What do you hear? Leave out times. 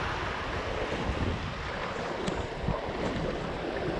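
Small waves breaking and washing through shallow surf, with wind rumbling on the microphone.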